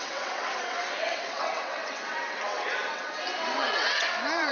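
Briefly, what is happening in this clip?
Indistinct background chatter of voices in a restaurant dining room.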